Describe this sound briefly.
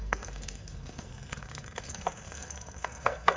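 Perforated plastic cat toy balls rattling and jingling in quick, irregular clicks as kittens bat them around a concrete floor.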